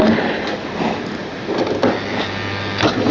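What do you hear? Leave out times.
A model train running on the layout's track: irregular sharp clicks and light knocks.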